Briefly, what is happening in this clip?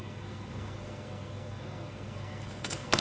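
A craft knife scratches along a steel ruler as it cuts leather, in a few short strokes, over a steady low hum.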